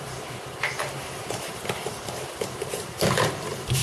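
A few light knocks and taps of small objects being handled and set down on a tabletop, the loudest about three seconds in, over a faint low hum.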